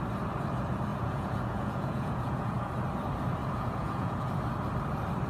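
Steady low rumble of a car engine idling, heard from inside the cabin.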